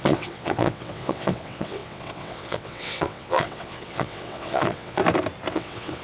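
A hard plastic glove box knocking and rubbing against the dashboard as it is worked back into place. There are irregular sharp clicks and taps as its side flaps are lined up to clip in.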